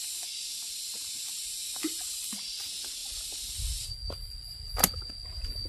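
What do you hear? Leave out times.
Outdoor ambience: a steady high-pitched hiss.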